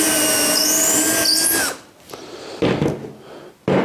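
Cordless drill with a 3 mm bit running steadily as it drills through a guide block into the wooden bench top, then stopping about two seconds in. A couple of light knocks follow.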